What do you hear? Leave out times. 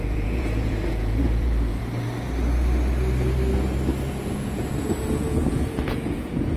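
Northern Class 195 diesel multiple unit moving off, its underfloor engines running steadily under power.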